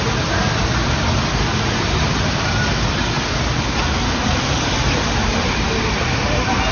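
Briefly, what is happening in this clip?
Street ambience of slow, queued traffic: a steady low rumble of car engines, with scattered voices of people walking by.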